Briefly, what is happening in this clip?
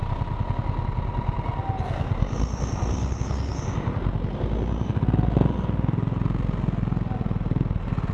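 Scooter engine idling with a steady low pulse, in street traffic.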